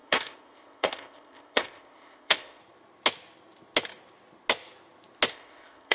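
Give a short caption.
Hand hammer striking red-hot steel on a steel-block anvil.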